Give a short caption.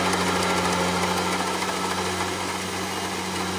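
Kubota combine harvester's diesel engine and threshing machinery running with a steady low drone.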